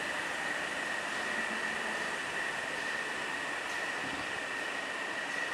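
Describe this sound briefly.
Steady hiss with a constant high-pitched whine, unchanging throughout.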